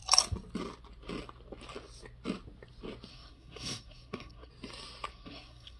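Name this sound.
potato chip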